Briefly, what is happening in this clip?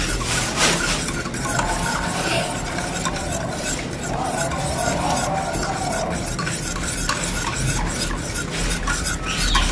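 Wire hand whisk stirring a semolina and milk pudding mixture in a pot on the heat, a continuous scraping and rubbing against the pot as the mixture is kept moving until it boils and thickens.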